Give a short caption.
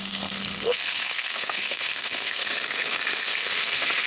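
Beer-battered fish fillets frying in hot oil in a pan over a campfire.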